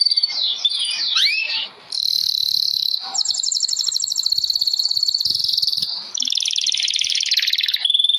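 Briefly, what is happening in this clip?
Caged songbirds singing.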